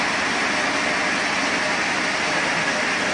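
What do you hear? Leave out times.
Sawmill machinery running steadily, a constant motor noise with no cutting or change in speed.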